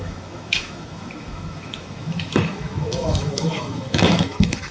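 Handling noise of a plastic handheld radio: a cable plug pushed into its side port, then scattered clicks and knocks as the radio is picked up and turned in the hand, the loudest about four seconds in.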